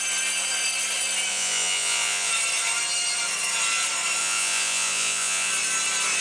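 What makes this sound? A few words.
circular saw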